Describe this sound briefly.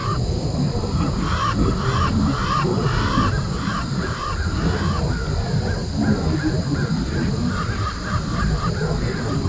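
Eerie sound-design bed.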